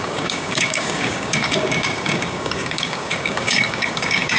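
Irregular sharp metallic clicks and ticks as the service rack is worked loose and turned over on the steel service mast, to be refitted right way up.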